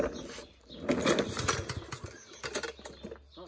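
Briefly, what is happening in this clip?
Mountfield petrol lawn mower being pull-started.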